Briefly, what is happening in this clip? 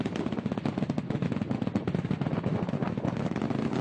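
Daytime fireworks going off in a dense, continuous barrage: many charges firing and bursting at once.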